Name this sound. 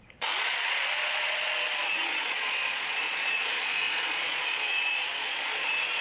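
angle grinder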